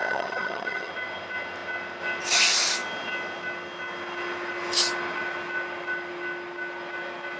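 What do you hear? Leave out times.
Union Pacific freight train of diesel locomotives and hopper cars rolling through a grade crossing, its steel wheels rumbling on the rail, with the crossing's warning bell ringing.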